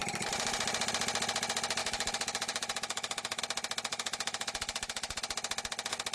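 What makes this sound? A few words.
power hammer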